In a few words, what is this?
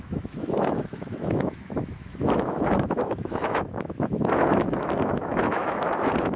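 wind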